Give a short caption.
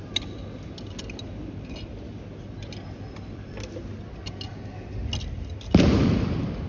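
A judoka thrown in a kata landing on the tatami.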